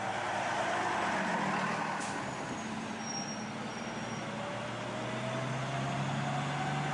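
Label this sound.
siren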